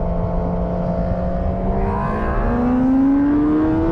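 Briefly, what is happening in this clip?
Kawasaki ZX10R's inline-four engine holds a steady note.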